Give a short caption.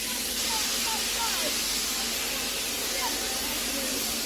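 A4 Pacific steam locomotive 60007 Sir Nigel Gresley standing at the platform, hissing steam.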